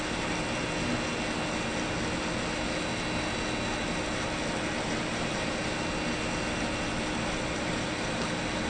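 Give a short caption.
Steady, even hiss with a faint hum underneath and nothing else happening: the background noise of the recording.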